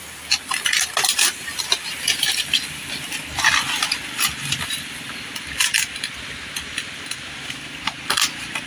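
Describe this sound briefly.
Dry bamboo leaves and twigs crackling and snapping in irregular clicks as someone moves over leaf litter.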